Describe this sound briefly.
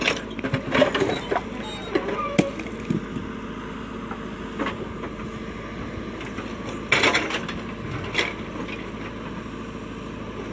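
JCB backhoe loader's diesel engine running steadily as its excavator bucket digs through rocky soil.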